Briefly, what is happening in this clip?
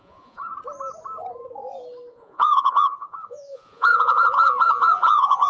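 Zebra dove (perkutut) singing.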